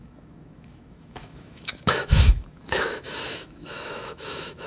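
A man's sudden loud gasping breath about two seconds in, then ragged, distressed heavy breathing, about two breaths a second.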